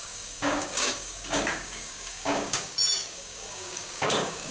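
A steel pot and spoon clatter as whole seeds and dal are added to oil for a tempering: several short knocks spread over a few seconds, one with a brief metallic ring about two and a half seconds in.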